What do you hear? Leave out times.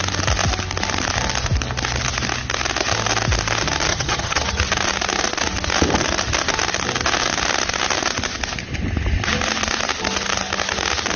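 Consumer firework fountain spraying sparks with a steady hiss and dense crackling pops throughout.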